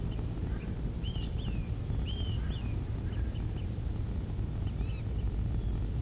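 Birds chirping in short, arched calls, a small cluster of them between about one and three seconds in and a few more later, over a steady low outdoor rumble.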